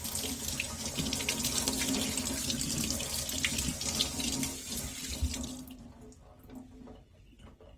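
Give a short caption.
Kitchen tap running into a stainless steel sink as cucumbers are rinsed by hand under the stream.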